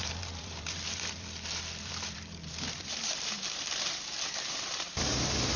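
Dry corn stalks and leaves rustling and crackling in irregular bursts as a hand works through them. About five seconds in, a sudden switch to the much louder, steady noise of a corn thresher running and pouring out shelled kernels.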